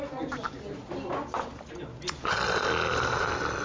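A man's loud, raspy exhale lasting just over a second, the breath let out after downing a shot of soju, preceded by two sharp clicks.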